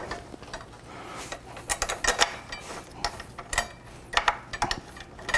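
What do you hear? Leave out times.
Irregular metallic clicks, clinks and scrapes of a Brembo motorcycle brake caliper being handled and fitted back over the front brake disc onto the fork mount, with its mounting bolts being started by hand.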